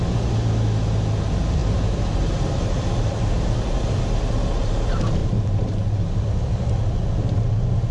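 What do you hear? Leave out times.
1952 Beechcraft Bonanza's flat-six engine and propeller droning steadily at low landing power, heard from inside the cockpit with rushing air noise, through the flare and a smooth touchdown.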